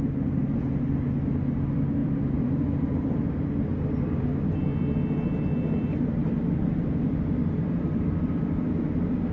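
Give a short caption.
JR Kyushu 813 series electric train running on the line: a steady rumble of wheels on rail with a low, constant hum.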